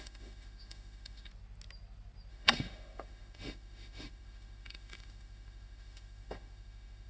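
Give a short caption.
Dead wooden branches being broken up for firewood.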